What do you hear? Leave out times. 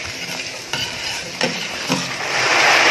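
A metal ladle stirring a stainless steel pot of fruit dessert soup: a few clinks of the ladle against the pot.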